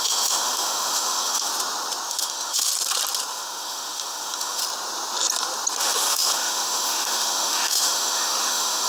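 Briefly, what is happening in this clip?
Irregular sharp clicks and rattles, some in quick clusters, of white wagtails pecking and shuffling through sunflower seed husks on a plastic feeder tray, over a steady background hiss.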